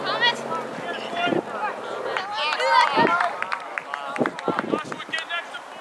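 Voices shouting and calling out across an outdoor soccer field during play, loudest about three seconds in. Several short, sharp knocks are mixed in.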